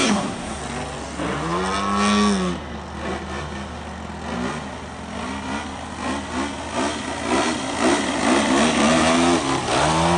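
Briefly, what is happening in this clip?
VVRC 40cc twin-cylinder gas engine of a 78-inch Extreme Flight Extra 300 RC plane, exhausting through a 2-into-1 header into a medium Pinnacle canister muffler, running in flight with its pitch sweeping up and down with throttle changes and passes. The engine is new and still breaking in, and it sounds really quiet.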